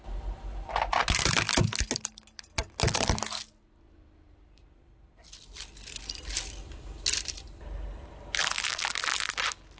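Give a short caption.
Things being crushed under a car's tyre.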